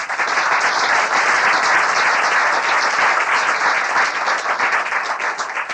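Audience applauding, with many hands clapping at once. It swells up at the start, holds steady, and begins to die away at the very end.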